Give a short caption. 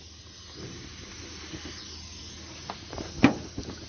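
A removed truck clutch pressure plate and its parts being handled and set down.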